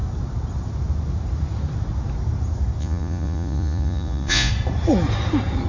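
Low outdoor background with a steady low rumble. About four and a half seconds in comes a single sudden sharp knock with a short rattle after it, followed by a few brief gliding tones.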